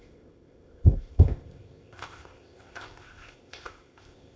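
Heavy barrel nut wrench set down on a rubber bench mat: two dull thumps about a third of a second apart, followed by a few faint clicks and rustles.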